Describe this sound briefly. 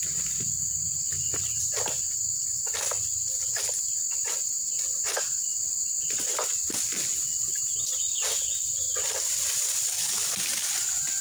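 Steady high-pitched drone of insects.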